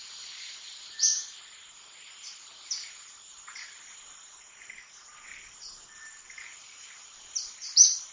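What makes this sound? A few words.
birds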